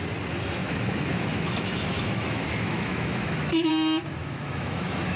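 Steady road traffic noise with a single short honk of a vehicle horn, about half a second long, a little under four seconds in.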